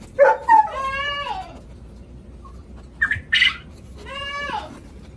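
Kitten meowing inside a cardboard carrier box: two drawn-out meows, about half a second in and near the end, with short breathy bursts in between.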